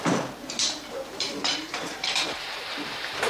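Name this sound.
door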